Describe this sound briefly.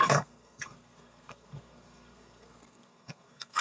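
Plastic glue bottles being handled and set down in a plastic tub.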